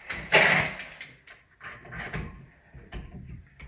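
Small metal handling sounds of an Allen key and set screw being worked into a Delta shower trim: a short scraping burst about half a second in, then scattered light clicks and taps.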